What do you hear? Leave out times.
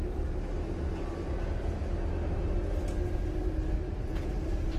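Scania K230UB bus heard from inside the cabin while driving: its turbocharged Scania DC9 five-cylinder diesel and ZF Ecomat automatic gearbox give a steady low rumble with whining tones that slide up and down in pitch with the bus's speed. Light clicks and rattles from the body and fittings come through over it.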